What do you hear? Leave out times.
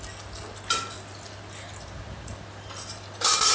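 Stainless-steel lid with a black knob set down on an aluminium kadhai to cover the frying masala.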